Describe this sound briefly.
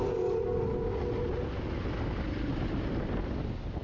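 Motorcycle engine running with wind and road noise while riding slowly through congested traffic.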